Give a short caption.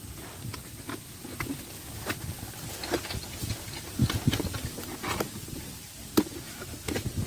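Irregular taps, knocks and scrapes of a folded cardboard sheet being handled and pressed into place as a liner inside a derby box.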